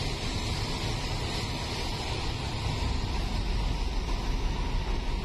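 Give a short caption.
MRT Putrajaya Line train running, heard from inside the passenger car: a steady low rumble and hiss of wheels and motors on the track, with a faint steady whine.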